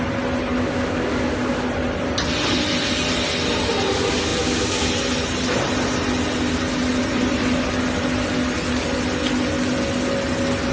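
TM-4500 vacuum membrane press running with a steady machine hum. About two seconds in, a steady hiss of rushing air starts suddenly and keeps going.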